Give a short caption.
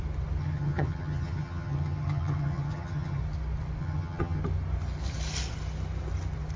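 Light clicks and knocks of plastic hive frames and a hive tool being handled in an open beehive, over a steady low hum.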